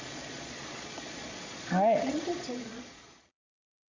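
Kitchen faucet running a stream of tap water into a nearly full metal mixing bowl, a steady hiss that cuts out about three and a half seconds in.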